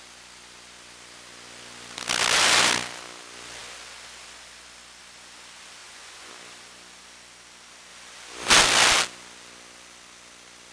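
Steady radio hiss with a faint hum on the audio channel of a 1.3 GHz analog FPV video link, with no microphone sound. It surges into two loud bursts of static, about two seconds in and again about six seconds later.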